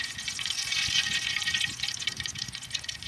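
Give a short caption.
Hot cooking oil sizzling in a metal pan, a steady dense crackle.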